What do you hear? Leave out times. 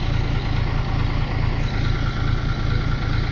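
A large engine idling steadily, a constant heavy low rumble.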